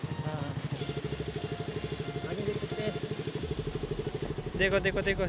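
Motorcycle engine running at low revs, an even rapid pulsing beat, as the bike moves slowly.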